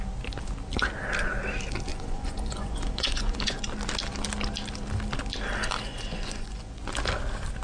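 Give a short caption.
Cooked mantis shrimp shell being cracked and peeled by hand, mixed with crunching and chewing of the meat.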